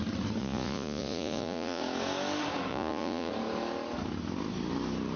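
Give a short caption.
Several cruiser motorcycle engines running as the bikes move slowly past in a line.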